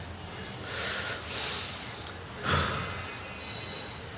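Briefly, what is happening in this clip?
A man's breathing and sniffing: three short, noisy breaths or sniffs.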